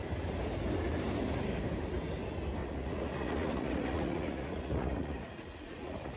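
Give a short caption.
Freight train passing close by.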